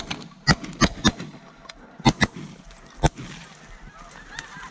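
A volley of shotgun blasts from several hunters firing at snow geese: about seven sharp shots in quick succession, some in pairs, over the first three and a half seconds. Snow geese honk faintly behind them.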